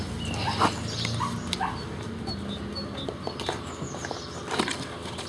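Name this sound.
puppy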